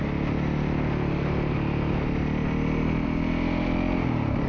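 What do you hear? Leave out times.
Motorcycle engine running steadily while under way.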